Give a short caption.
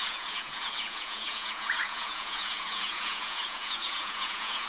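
A steady, shrill chorus of insects at dusk, dense and unbroken, with a few short chirps standing out now and then.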